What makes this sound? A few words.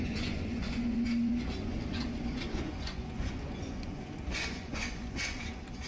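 diesel locomotive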